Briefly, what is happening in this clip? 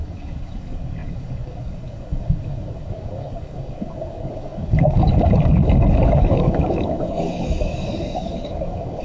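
A scuba diver's regulator breathing underwater.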